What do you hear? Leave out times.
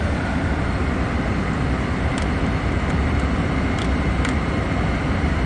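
Steady low background noise of a Boeing 747 flight deck on the ground, unchanging throughout.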